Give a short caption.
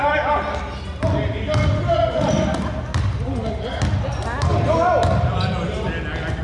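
Basketball being dribbled and bouncing on a gym floor during a game, with repeated sharp bounces, amid the steady shouting and chatter of players and spectators in a large gym.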